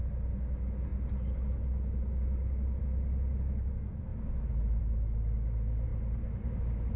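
Scania S500 truck's engine and road noise heard from inside the cab: a steady low drone while cruising on the highway with a loaded trailer.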